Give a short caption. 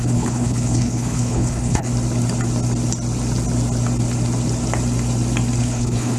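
Batter-coated chicken pieces deep-frying in hot oil on their first fry: a steady bubbling sizzle with scattered small crackles over a low steady hum.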